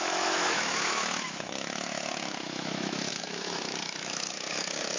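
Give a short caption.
Racing riding lawnmowers' small engines running hard, their pitch rising and falling as the mowers speed up, slow for the turns and pass by.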